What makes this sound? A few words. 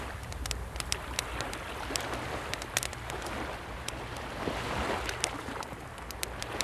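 waves and campfire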